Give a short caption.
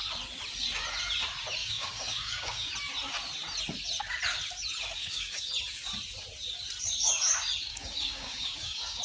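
Farmyard chickens clucking amid a steady chatter of small bird chirps.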